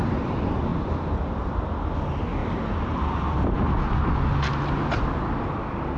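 Steady outdoor background noise with a low rumble of road traffic. A few light clicks come in the second half.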